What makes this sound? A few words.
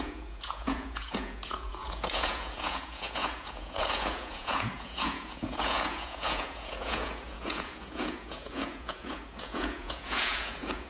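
ice chewing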